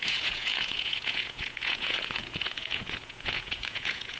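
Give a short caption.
Plastic wrapper of a football-card rack pack crinkling and tearing as it is pulled open.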